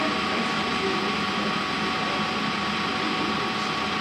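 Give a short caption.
Metal-turning lathe running steadily as its cutting tool turns down a metal part under a stream of coolant: an even mechanical noise with a thin, constant whine.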